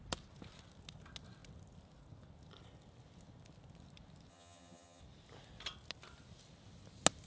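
Wood campfire crackling with scattered sharp pops, a louder pop a little under half a second in, and one loud sharp click near the end.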